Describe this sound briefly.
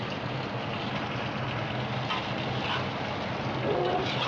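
Mutton and chopped tomatoes sizzling in hot oil in a karahi, a steady frying hiss, with a metal ladle scraping and knocking against the pan several times as it stirs.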